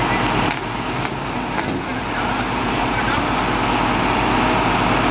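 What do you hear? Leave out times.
A machine running steadily, like an engine idling, with a fine rapid low pulsing and a faint steady hum; faint voices are mixed in. The level steps down abruptly several times where the footage is cut.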